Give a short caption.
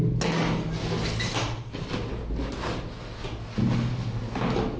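Cardboard headphone box being handled on a wooden table: a few sharp knocks and sliding scrapes as the inner box is slid out of its sleeve and opened.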